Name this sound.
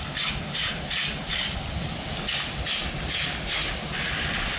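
sprinkler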